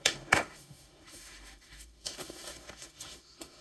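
Paper and plastic rustling and crinkling as cash and budget envelopes are handled, with two sharp loud crackles in the first second and softer rustling after.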